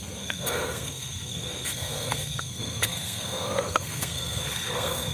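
Spade scooping and tipping loose soil in soft, repeated scrapes about once a second, with a few light clicks of metal on earth. Crickets trill steadily and high behind it.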